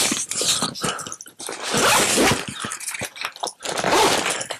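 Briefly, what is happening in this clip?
Nylon backpack fabric rustling and scraping under hands fumbling over the pack's top lid in search of a zipper: an irregular string of loud brushing swishes with short breaks and a few brief squeaks.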